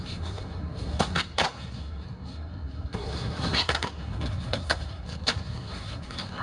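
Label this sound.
skateboard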